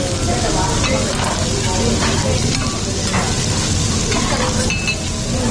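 Food sizzling on a teppanyaki griddle, with a few sharp clicks.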